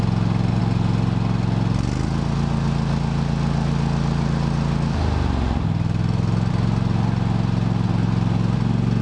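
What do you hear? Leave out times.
Riding mower's 20 HP Kohler V-twin engine running on a test run of its newly replaced deck spindle and belt.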